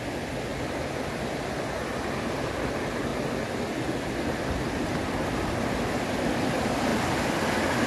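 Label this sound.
water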